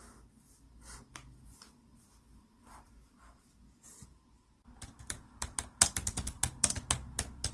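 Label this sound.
laptop keyboard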